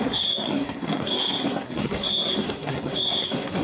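A whistle blown in short blasts about once a second, keeping the marching step, over the footsteps of many children marching on a concrete street.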